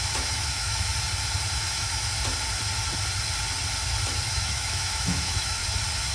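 Gas furnace burners firing steadily, an even low rumble and hiss of the blue gas flames. The furnace's circulating blower is not running, which the owner takes to mean the blower has quit.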